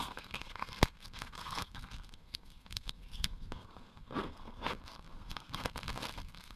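Hands opening a nylon gear pouch and pulling out a shiny plastic-wrapped packet: a run of short tearing and crinkling sounds broken by sharp clicks.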